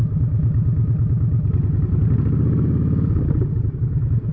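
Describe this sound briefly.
Motorcycle engine running steadily while riding, its note rising and falling a little now and then.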